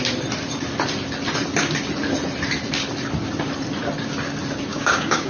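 Small poodles eating dry kibble from bowls and moving about on a laminate floor: faint, scattered crunches and clicks, one a little louder about five seconds in, over a faint steady hum.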